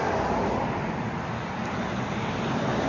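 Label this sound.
road traffic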